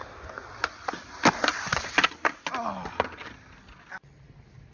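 Skateboard wheels rolling on concrete, then a string of sharp clacks and knocks between about one and two and a half seconds in as board and rider crash to the ground. A man's voice cries out just after, falling in pitch.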